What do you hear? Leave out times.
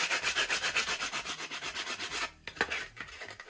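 Balsa cowl block being hand-sanded on a sanding stick in quick back-and-forth rubbing strokes.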